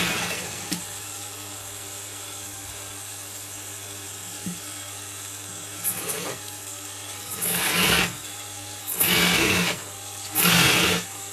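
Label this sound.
sewing machine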